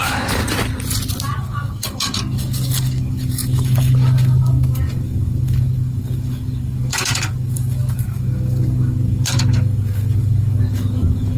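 Duck chow being sprinkled by hand around a wire cage trap: scattered light ticks and two sharp clicks about halfway through, over a steady low hum.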